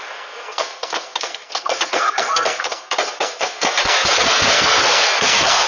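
Gunfire in a police shootout: scattered shots from about a second in, growing faster until the last two seconds are a dense run of rapid, overlapping shots from several guns.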